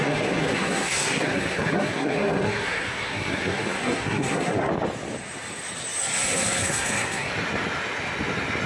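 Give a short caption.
Freight train of box wagons and container flats rolling past close by: a steady rumble and rattle of steel wheels on the rails.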